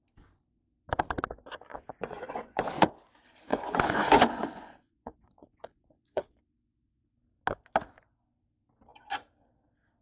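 Kitchen handling noises: a run of knocks, clatter and scraping as things are moved about on the counter, with a louder rustling stretch around three and a half seconds in. Then a few separate taps on a cutting board as cucumber slices are handled.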